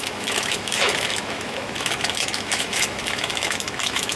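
Irregular crackling and clicking of snack packaging being handled and crinkled.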